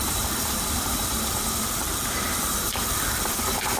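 Vettu cake dough deep-frying in hot vegetable oil: a faint, steady sizzle and bubbling, with a couple of faint clicks near the end.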